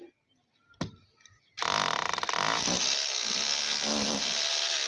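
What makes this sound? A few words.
electric drill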